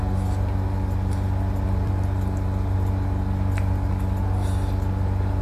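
A steady low hum with evenly spaced overtones that does not change, with a few faint clicks of someone eating.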